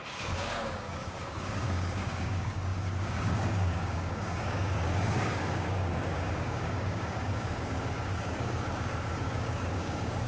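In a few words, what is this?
car engine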